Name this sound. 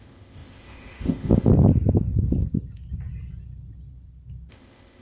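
wind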